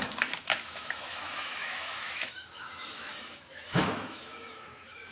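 Paper and a plastic document sleeve rustling as the manual is slid out of the sleeve on the side of the ventilator cabinet, with two thumps, one at the start and one about four seconds in.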